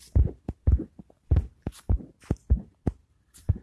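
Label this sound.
footsteps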